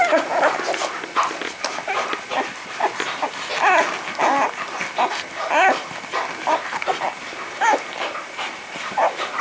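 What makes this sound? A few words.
puppy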